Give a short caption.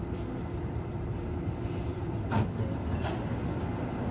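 Steady low hum of a metro train standing at a station platform, its onboard equipment running.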